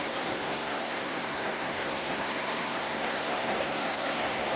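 Small mountain stream cascading over rocks: a steady rushing of water.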